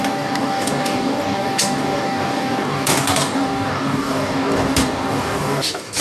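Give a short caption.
A steady mechanical hum with a few sharp clicks and a low knock as the fish and knife are handled on the cutting board.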